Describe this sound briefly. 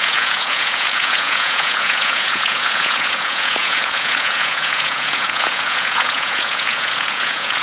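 Bacon sizzling in a cast-iron skillet over a campfire: a steady, dense hiss with scattered small pops of spattering fat.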